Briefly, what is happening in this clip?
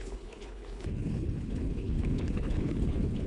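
Wind buffeting an action camera's microphone as a mountain bike rolls over a dry, stony trail, with small ticks and rattles from the tyres and bike.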